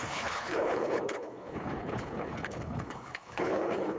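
Skateboard wheels rolling on concrete, with a few sharp clicks, under heavy wind noise buffeting the camera's built-in microphone.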